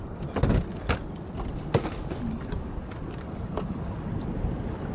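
Steady low rumble of a fishing boat at sea, with a few sharp knocks and clicks in the first four seconds.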